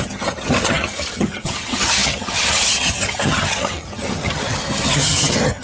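A cat scrabbling in a cardboard box: irregular scraping and rustling of cardboard with scattered knocks, and a louder thump near the end.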